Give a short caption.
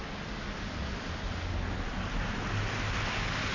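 Wind rushing over a camera microphone while riding, with the hiss of tyres on a wet, slushy street and the low rumble of traffic.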